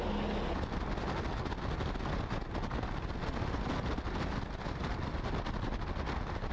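Bass boat running fast across open water: the outboard motor's steady noise under heavy wind rush buffeting the microphone.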